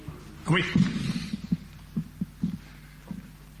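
A brief spoken 'oui', then about seven soft, dull knocks at irregular spacing over a steady low hum.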